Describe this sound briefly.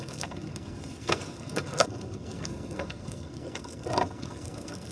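Wet gill net being hauled by hand over the side of a small wooden boat: water splashing and dripping off the mesh.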